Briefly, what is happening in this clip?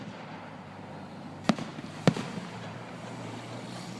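Aerial firework shells bursting.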